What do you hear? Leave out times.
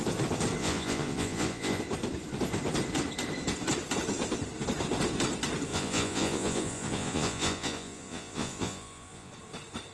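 Kintetsu 8810-series electric train passing close at a level crossing.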